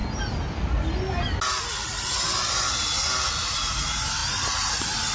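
Birds calling over a low rumble, then, about a second in, a sudden switch to a steady, loud hiss of noise.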